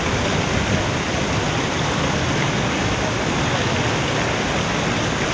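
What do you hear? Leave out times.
Steady, even rushing noise like rain or falling water, unbroken throughout.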